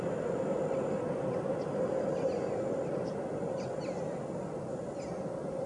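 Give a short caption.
Steady jet airliner engine noise heard from a distance.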